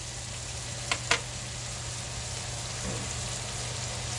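Bacon, garlic and sliced jalapeños frying in a stainless steel pot, a steady sizzle with a low hum underneath. Two light clicks come about a second in.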